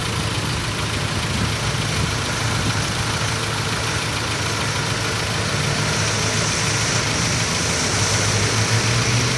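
Land Rover Defender's engine running at low revs as it creeps down a bank and wades into a deep river crossing, getting louder in the last few seconds as it drives into the water. An even rush of noise lies under it.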